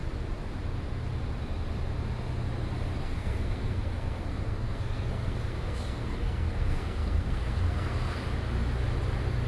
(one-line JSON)
{"title": "建國市場, Taichung City - Walking through the old market", "date": "2016-09-06 16:27:00", "description": "Walking through the old market, Traffic Sound", "latitude": "24.14", "longitude": "120.69", "altitude": "82", "timezone": "Asia/Taipei"}